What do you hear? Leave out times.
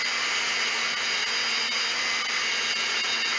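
Bench grinder running steadily with a fan motor's shaft held against its spinning wheel, rubbing off old hardened grease and crud.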